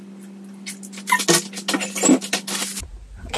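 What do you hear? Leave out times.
Eggs being cracked against a small bowl: several sharp taps and clinks of shell on the bowl.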